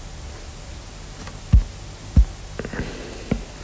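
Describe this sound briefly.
Stylus tapping and clicking on a drawing tablet: scattered faint clicks.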